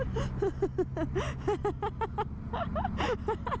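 People laughing in a long run of short "ha" sounds, several a second, over the steady drone of a Suzuki V-Strom motorcycle's engine.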